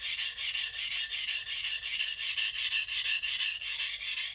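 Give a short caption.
Santoku blade with a VG10 steel core rubbed back and forth on a coarse 180-grit whetstone in quick, even strokes.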